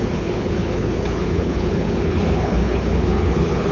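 Single-engine propeller light aircraft flying past, its piston engine giving a steady drone.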